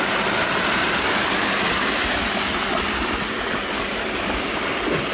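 Shallow creek water rushing steadily over a rock ledge in a small cascade, with a few small splashes as a dog wades through it.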